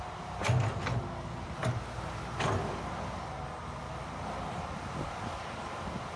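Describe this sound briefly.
Tracked excavator's diesel engine running steadily under load while the bucket scrapes and pushes topsoil.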